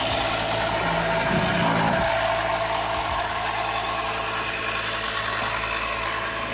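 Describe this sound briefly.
Automotive smoke machine switched on and running steadily, its pump humming as it pushes smoke into the engine's intake to find a vacuum leak.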